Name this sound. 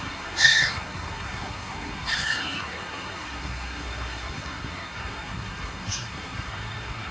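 bird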